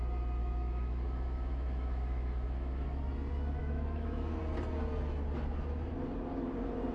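Kubota tractor's diesel engine running steadily under load, heard from inside the cab, while its PTO-driven front snowblower throws snow. The engine note wavers about halfway through, with two faint knocks after the middle.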